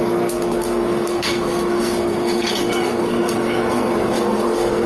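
A blacksmith's forge: a steady hum runs throughout, with scattered light metallic clinks and crackles over it.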